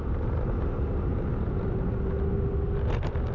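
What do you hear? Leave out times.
Steady rumble of riding a scooter: wind and road noise with its small engine running at an even speed, and a few brief clicks.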